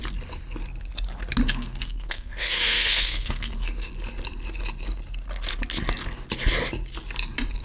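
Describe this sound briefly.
Spicy instant noodles being slurped and chewed fast, with four long wet slurps spread through the stretch. Small clicks of chopsticks and a fork against the plate run in between.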